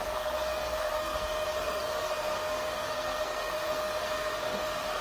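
Small electric cooling fans of a 12-volt homemade Peltier cooler running steadily under full load: an even airflow hiss with a constant mid-pitched whine.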